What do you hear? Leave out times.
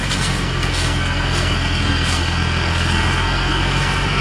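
Thaco Forland truck's diesel engine running steadily at low speed while it hauls a heavy load of acacia logs over a rough dirt track.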